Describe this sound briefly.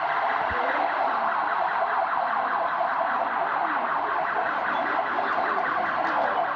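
A siren sounding loudly and without a break, a steady wavering wail.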